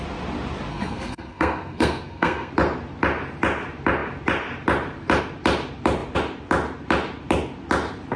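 A small hammer striking a concrete floor along a crack: a steady run of sharp, ringing taps, about two and a half a second, starting about a second in.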